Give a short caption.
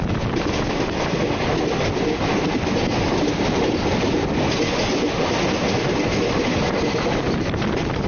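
Passenger train running at speed, heard from an open coach doorway: a steady, loud rumble of the wheels on the rails.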